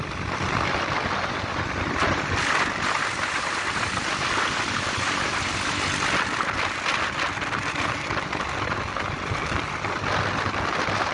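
Steady wind rush over the microphone of a motorcycle riding at road speed, with the motorcycles' engines running underneath.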